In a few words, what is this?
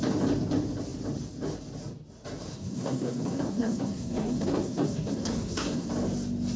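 board rubbing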